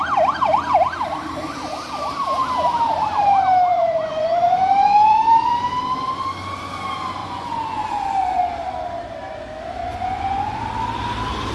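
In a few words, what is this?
fire engine siren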